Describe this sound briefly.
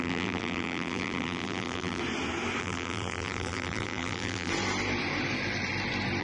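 A pack of stock race cars running together around a short oval, their engines at racing speed in a loud, steady, dense engine noise.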